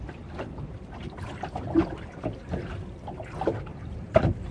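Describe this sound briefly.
Choppy water slapping against the hull of a small boat, with irregular knocks and splashes of varying strength.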